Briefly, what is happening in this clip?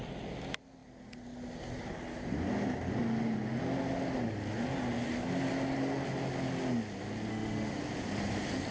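Jet ski engine running at speed, its pitch rising and falling with the throttle, over rushing water spray and wind buffeting the microphone.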